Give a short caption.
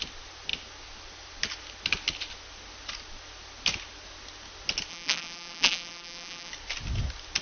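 Typing on a computer keyboard: irregular runs of keystrokes with short pauses between them, over a faint steady low hum.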